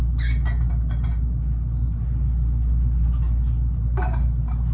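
Steady low hum of room tone, with a few faint, brief clinks about half a second in and again about four seconds in.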